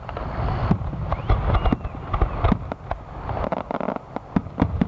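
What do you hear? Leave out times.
Aerial fireworks bursting in a rapid barrage: overlapping booms and crackling reports with hardly a pause.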